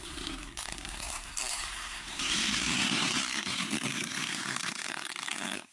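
A toilet being flushed: a rush of water that gets louder about two and a half seconds in and cuts off suddenly near the end.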